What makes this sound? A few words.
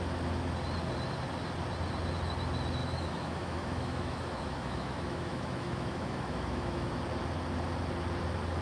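diesel train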